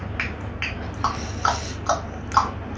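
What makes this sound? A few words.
parrot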